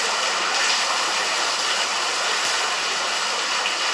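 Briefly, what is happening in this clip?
A 40-foot waterfall inside a cave, heard from the bottom of the fall: a loud, steady rush of turbulent water that never breaks or changes.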